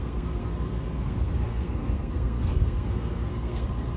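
Steady low rumble of the train running, heard from inside the passenger cabin, with a faint steady hum and a few faint clicks.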